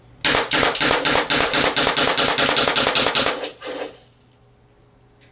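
VFC Glock 42 gas blowback airsoft pistol, run on green gas, fired in a fast string of sharp clacks for about three seconds as the slide cycles each shot, with one fainter clack just after the string stops.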